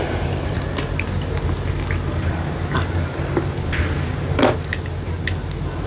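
Small clicks and taps of snail shells and a toothpick as spotted babylon snails (keong macan) in balado sauce are picked out of their shells, with one loud sharp click about three-quarters of the way through. A low steady hum lies underneath.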